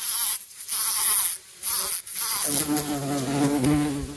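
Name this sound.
bee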